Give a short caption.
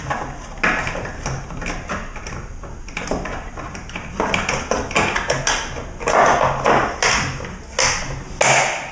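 Scattered clicks, taps and clinks of a Husqvarna chainsaw being put back together by hand, as the spare chain, bar and covers are fitted.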